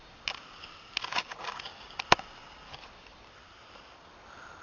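A few scattered clicks and knocks of handling, with one sharp click a little after two seconds in.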